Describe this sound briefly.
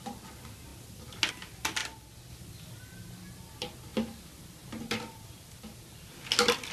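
Light plastic knocks and clatters as a plastic basket, an empty plastic water bottle and toys are handled.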